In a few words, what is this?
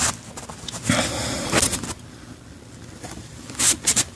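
handling noise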